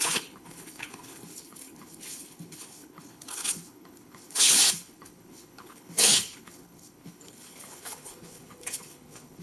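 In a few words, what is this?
velcro strap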